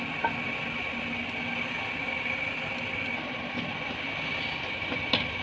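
Steady machine hum with a thin high whine, with a few light clicks near the start and one more about five seconds in.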